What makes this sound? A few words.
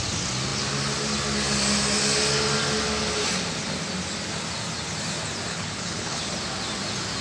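motor vehicle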